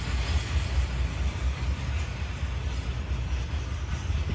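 Freight train's double-stack container well cars rolling along the rails, a steady low rumble.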